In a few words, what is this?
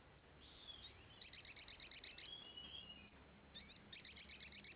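sunbird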